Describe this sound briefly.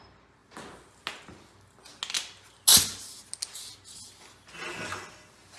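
Clicks and knocks of parts being handled.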